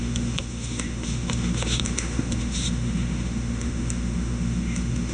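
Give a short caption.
Chihuahua gnawing a hard chew bone: scattered sharp clicks and cracks of teeth on the chew.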